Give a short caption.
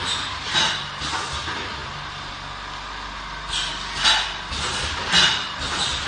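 Tea bag packing machine running.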